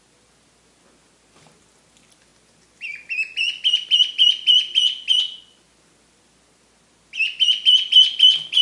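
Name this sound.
duckling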